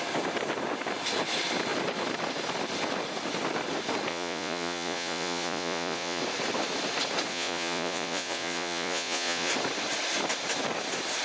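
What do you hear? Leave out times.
Suburban train running on the rails, wheels clattering and the running noise easing as it slows into a station.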